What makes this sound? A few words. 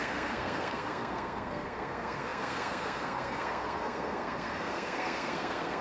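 traffic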